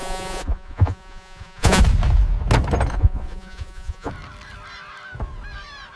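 A muzzle-loading cannon fires once about one and a half seconds in, the loudest sound here. Seagulls then call repeatedly as the flock scatters.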